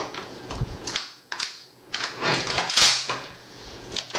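Steel parts of a Vz. 59 machine gun being handled and fitted together on a wooden table: a scattered series of metallic clicks and knocks, the loudest about three seconds in.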